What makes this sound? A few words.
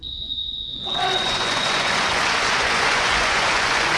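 buzzer, applause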